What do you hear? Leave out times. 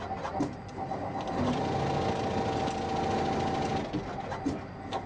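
Stator needle winding machine laying copper wire onto a motor stator.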